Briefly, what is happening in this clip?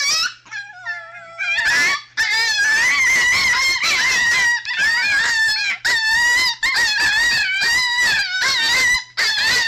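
American Hairless Terrier puppies 'talking': long, wavering, high-pitched howls.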